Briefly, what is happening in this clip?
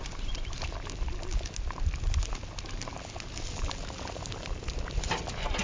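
Wood fire crackling under a cauldron of stew at a rolling boil.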